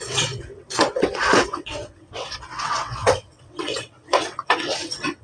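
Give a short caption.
A spoon clinking and scraping against a plate while eating: a run of short, irregular clicks.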